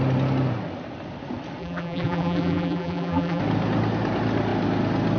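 Toyota FJ Cruiser's V6 engine pulling at low speed through mud: it holds a steady note, eases off about half a second in, then picks up again with a short rise and holds steady as the truck passes close by.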